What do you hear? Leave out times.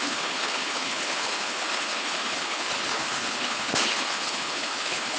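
Steady rushing of a waterfall.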